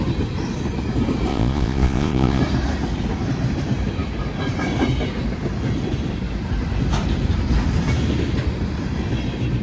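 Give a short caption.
A long freight train of empty coal cars rolling past at close range: a steady, heavy rumble of wheels on rail with clickety-clack over the rail joints.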